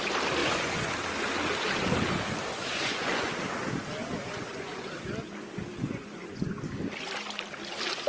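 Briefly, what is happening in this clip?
Small waves washing on a sandy shore.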